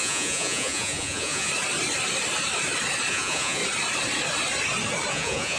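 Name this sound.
dam spillway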